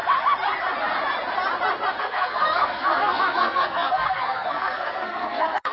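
Many people laughing together, a dense crowd or canned laugh-track laughter that cuts off abruptly near the end.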